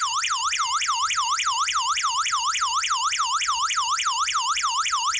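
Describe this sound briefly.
HOMSECUR LD02-4G alarm panel's built-in siren sounding an intrusion alarm, set off by a door sensor opening while the system is armed. It is loud and shrill.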